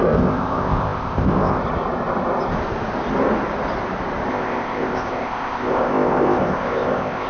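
Twin-engine widebody jet airliner passing low overhead on its landing approach, a steady jet rumble.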